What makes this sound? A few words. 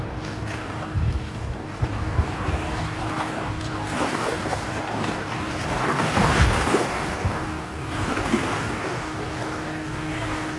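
waves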